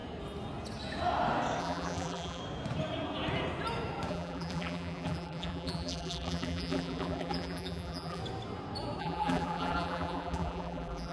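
Live basketball game sounds: the ball bouncing repeatedly on a hard court amid players' footwork, with players calling and shouting to each other.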